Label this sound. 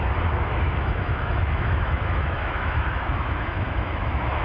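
jet engine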